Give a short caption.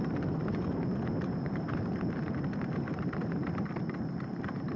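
Open microlight trike in flight and on the ground: steady wind and engine noise, heaviest in the low end.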